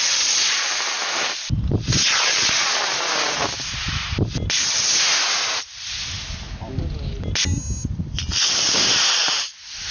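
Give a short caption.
Rocket motors firing at lift-off.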